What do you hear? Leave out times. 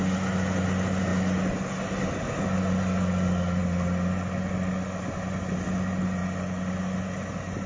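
Kubota DC-70 PLUS rice combine harvester running as it cuts through the crop: a steady machine hum with a strong low engine drone.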